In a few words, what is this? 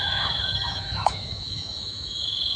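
rooster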